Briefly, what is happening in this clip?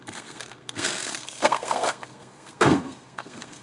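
Plastic wrapping crinkling and cardboard rustling and tearing as a sealed box of football trading cards is unwrapped and opened by hand. The sound comes in an irregular run of crackles, tears and sharp clicks.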